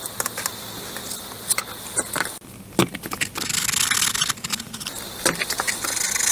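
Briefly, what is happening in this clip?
Pointed hand tool punching a hole through a cardboard clock face. There are scattered light clicks and scraping of the tool working through the card.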